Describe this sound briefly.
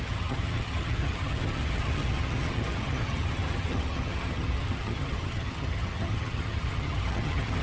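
Scania R420 truck's six-cylinder diesel engine droning low and steady, heard inside the cab, over an even hiss of wet tyres and rain on the road.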